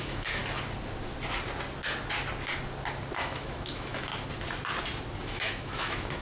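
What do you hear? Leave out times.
Folded paper crackling and crinkling in many small irregular clicks as origami modular units are pinched and pushed one inside the other.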